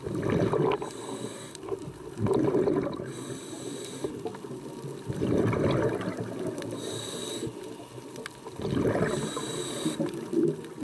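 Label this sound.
scuba regulator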